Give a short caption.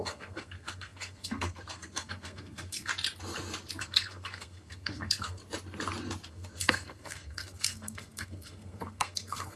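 Close-miked eating sounds: chewing and crunching mouthfuls of jjajang rice and tangsuyuk (sweet-and-sour fried pork), with many small clicks of spoon and chopsticks on the bowls.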